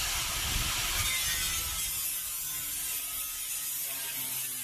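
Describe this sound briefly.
Electric power saw cutting sheet tin.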